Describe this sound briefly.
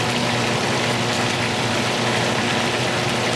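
Trout pieces sizzling steadily as they fry in hot oil in a frying pan.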